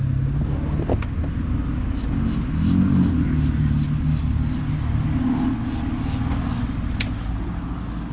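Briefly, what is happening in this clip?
Outboard motor of a StarCraft SVX-171 deck boat running at low speed while docking, the throttle worked up and down.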